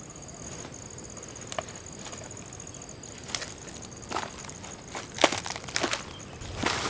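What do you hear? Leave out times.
Footsteps through grass and the dry crackle and snapping of a dead oil palm's rotting trunk fibre being handled.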